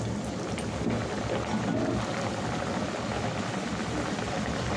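Steady crackling sizzle of a dal kachori deep-frying in hot oil in a kadai, with a few brief louder crackles.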